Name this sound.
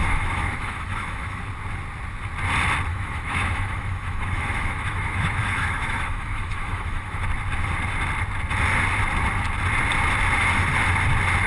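wind noise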